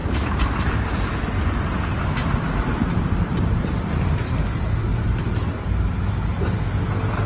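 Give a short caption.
Japanese level-crossing warning bell ringing steadily while a Keikyu 1000-series train runs past, its wheels clicking sharply over rail joints.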